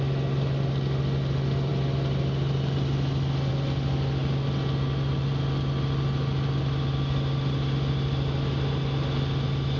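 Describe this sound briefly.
Helicopter engine and rotors heard inside the cabin in steady cruise: a loud, constant low drone with steady higher tones over it.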